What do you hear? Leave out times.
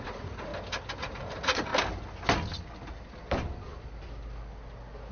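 Bowling ball return.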